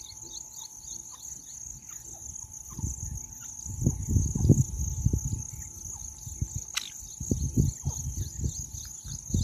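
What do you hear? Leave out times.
Steady chorus of crickets or other insects with faint quick repeated chirping, broken by irregular low rumbles and thuds.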